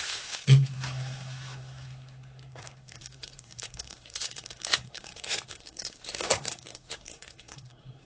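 Foil trading-card wrappers crinkling, then a foil pack being torn open and peeled with many small crackles. There is a thump about half a second in, followed by a low hum that fades over several seconds.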